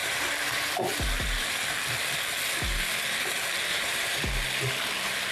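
Sliced pumpkin sizzling steadily in hot oil in a frying pan while being stirred and tossed with a silicone spatula to mix in the soy sauce and salt.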